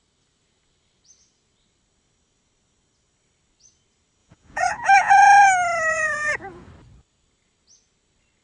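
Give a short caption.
Roosters crowing.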